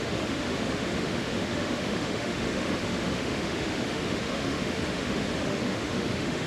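Steady rushing of a mountain stream pouring over waterfalls and cascades. A short voice call breaks in near the end.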